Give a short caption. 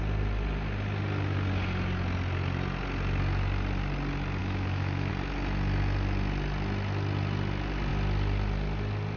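Tractor-powered wheat thresher running steadily: the tractor's diesel engine drives the threshing drum and blower, making a continuous loud, low machine drone that swells and dips slightly as straw is fed in.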